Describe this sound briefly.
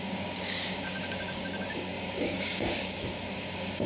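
Wooden pestle pounding inside a stainless steel pot.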